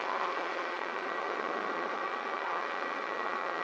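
Light piston helicopter's engine and rotor heard inside the cockpit, a steady drone with a few constant whining tones, while the helicopter hovers low on its final approach to touchdown.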